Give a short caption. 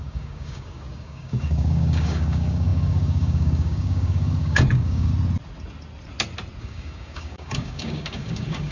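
Backhoe loader's diesel engine cranked by the starter in two bursts that cut off without it catching, a few sharp clicks.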